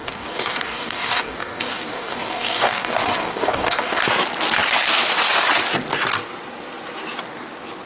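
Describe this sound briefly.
Paper padded mailer crinkling and rustling as it is handled and opened, with sharp crackles and rubbing noises.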